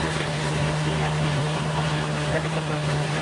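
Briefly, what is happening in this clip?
Lamborghini Gallardo's V10 engine idling steadily, with an even, unchanging note throughout.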